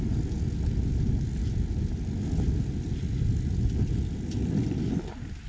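Wind buffeting a moving action camera's microphone: a loud, ragged low rumble that eases a little about five seconds in.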